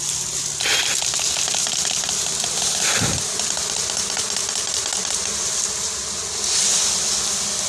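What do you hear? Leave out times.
Honeybees buzzing around an exposed comb as a low, steady hum.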